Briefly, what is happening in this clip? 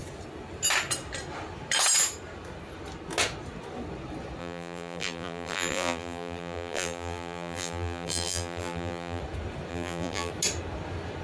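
Scattered metal clinks and knocks as brake pads, caliper and tools are handled and fitted at a car's front disc brake.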